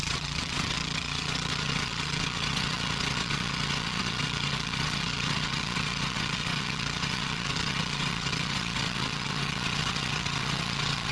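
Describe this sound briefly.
An engine.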